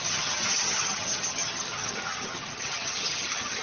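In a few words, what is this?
frying oil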